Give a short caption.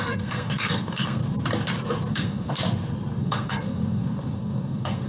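Clear plastic product packaging being handled and turned over in the hands: irregular crinkles and sharp clicks.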